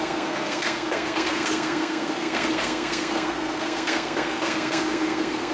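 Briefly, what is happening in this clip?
HP LaserJet Pro M402d laser printer running a continuous two-sided print job: a steady motor hum with a constant stream of sharp clicks and clatter as sheets feed through.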